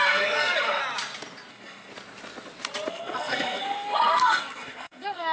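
Voices shouting and calling out during a futsal match: a loud, drawn-out shout at the start and a rising call near the end. The sound drops out abruptly at an edit cut.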